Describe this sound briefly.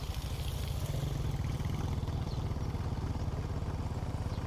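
Small motorcycle engine running at a steady speed while riding, a continuous low rumble with rapid even firing pulses.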